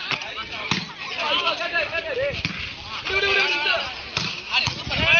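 Volleyball being struck by hand during a rally: a serve and several further sharp slaps of palm and forearm on the ball, with players' and spectators' voices shouting and calling over them.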